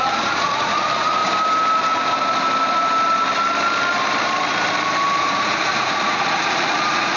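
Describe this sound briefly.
Fiat 640 tractor's diesel engine powering a rice thresher, running loud and steady together.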